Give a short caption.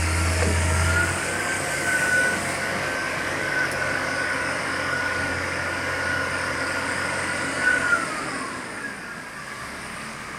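Bauer BG 28 rotary drilling rig's engine and hydraulics running: a low hum under a steady high whine.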